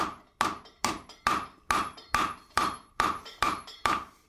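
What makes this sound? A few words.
anvil hammering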